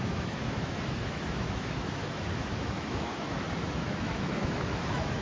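Steady rush of water cascading over rocks in a forest stream waterfall, with a brief sharp click at the very start.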